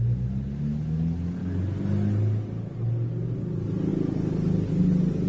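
A motor vehicle engine running, a low hum whose pitch slowly rises and falls, loudest a little after the middle.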